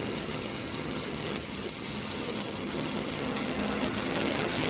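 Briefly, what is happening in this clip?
Container flat wagons of an intermodal freight train rolling past over the rails.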